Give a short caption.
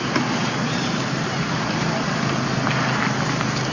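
Outdoor ambience: a steady hiss with light rustling and crackling in grass and dry leaves.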